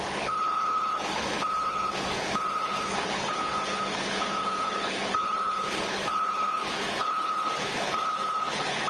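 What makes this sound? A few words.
backup alarm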